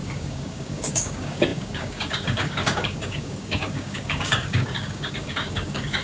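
Typing on a computer keyboard: a quick, quiet run of key clicks lasting about four seconds, after a couple of computer mouse clicks about half a second in.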